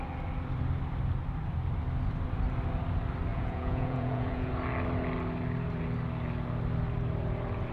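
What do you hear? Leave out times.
Outboard boat motors running, a steady engine drone with its pitch wavering slightly.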